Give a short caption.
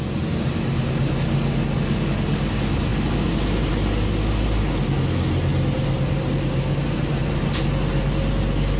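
Scania OmniCity N230UD bus with its five-cylinder 9-litre diesel engine under way, heard from inside the passenger saloon. The engine note shifts several times as the automatic gearbox changes gear. A few faint ticks and rattles from the bodywork come through.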